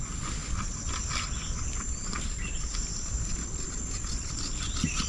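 Steady high-pitched insect drone, with scattered faint clicks and rustles.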